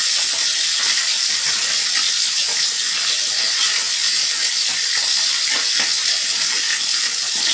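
Whole fish frying in hot oil in a wok: a steady sizzle with scattered faint pops and crackles.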